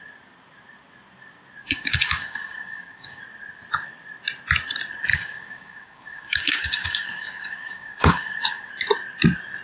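Computer keyboard typing in short bursts of keystrokes, starting about a second in, with one louder key strike late on. A faint steady high whine runs underneath.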